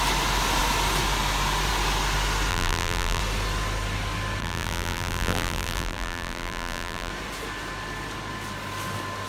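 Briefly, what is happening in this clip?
Electric air blower running steadily to keep an inflatable shell inflated.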